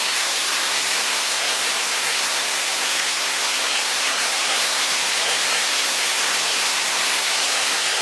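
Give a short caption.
Steady rain falling, a dense even hiss.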